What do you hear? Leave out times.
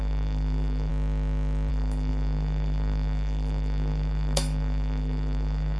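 Steady electrical mains hum with a buzzy edge, holding an even level throughout.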